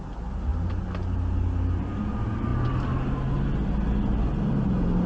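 Car engine and road noise heard from inside the camera car's cabin: a low hum that rises slightly in pitch and grows gradually louder as the car drives on.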